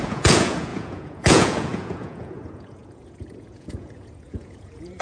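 Shotgun shots fired at ducks: three sharp reports, about half a second in, a second later, and again near the end, each echoing and fading over about a second. The echo of an earlier shot is still dying away at the start.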